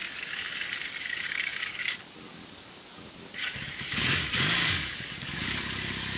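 Kawasaki KZ750 parallel-twin engine being cold-started after sitting: a short whirring crank on the starter, then a second crank about three seconds in. It fires, revs up and back down, then settles into a steady idle.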